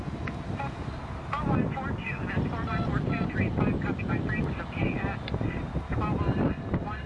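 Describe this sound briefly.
Norfolk Southern SD60E diesel locomotive moving slowly with a steady low engine rumble.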